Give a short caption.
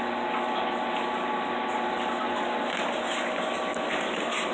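Steady hum and water noise of a reef aquarium's circulation pumps.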